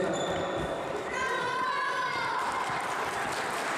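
Voices echoing in a large sports hall. A high voice calls out about one and a half seconds in, and crowd noise with clapping builds in the second half.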